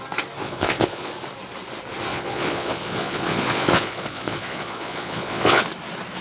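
Plastic parcel wrapping being pulled and torn open by hand: steady crinkling broken by sharp cracks and rips, the loudest about three and a half and five and a half seconds in.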